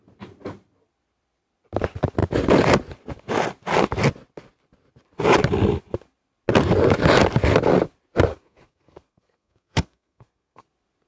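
Handling noise from the camera being moved down and set at table height: scraping, rubbing and knocking against clothing and the tabletop, loudest from about two seconds in to about eight, then a few light taps and one sharp click about ten seconds in.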